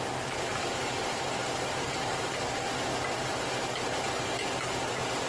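Wooden spatula stirring chunks of meat in sauce in a stainless steel saucepan, with a handful of light, scattered clicks against the pot over a steady low hum.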